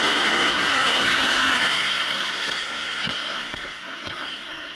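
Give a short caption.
Motocross bike engine, heard up close from the rider's helmet, revving hard and dropping back again and again as the rider opens the throttle, shifts and backs off through the track's jumps and corners, with several loud full-throttle pulls.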